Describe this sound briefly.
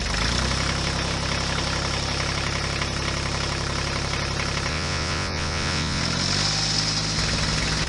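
Tractor engine sound running steadily.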